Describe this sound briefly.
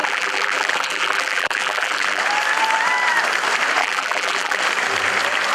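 Audience applauding steadily for a stage act.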